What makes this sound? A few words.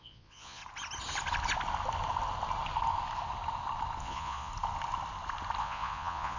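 sewer water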